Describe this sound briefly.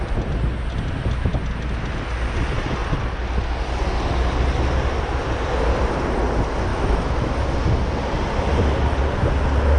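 Steady rush of wind on the microphone, with a deep rumble, plus tyre and car traffic noise, while riding a Xiaomi Mi Pro 2 electric scooter on a city road.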